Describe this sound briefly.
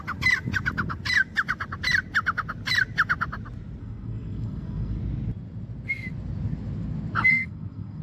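Grey francolin calling.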